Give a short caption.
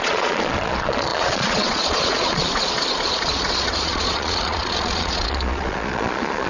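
Steady rush of flowing stream water.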